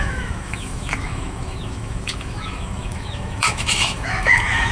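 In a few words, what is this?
rooster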